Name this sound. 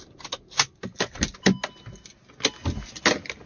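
handling noise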